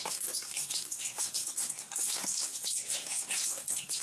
Double Hole Crater Lava Flow - Ice cave near Double Hole Crater
This recording was collected inside an ice filled lava tube(ice cave) in the Double Hole Crater lava flow. During the winter months cold air collects inside the lava tube and, because it has no way to escape, it remains throughout the year. As water seeps in from above it freezes inside the cold air filled lava tube. This was recorded in the spring and snowmelt and rainwater were percolating through the lava and dripping from the lava tube ceiling onto the solid ice floor. This was recorded with a Wildtronics SAAM microphone onto a Zoom F6 recorder.